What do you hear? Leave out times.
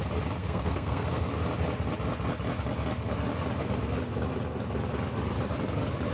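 Naturally aspirated 632ci big-block Chevy V8 of a drag jet boat running at a steady, loud idle.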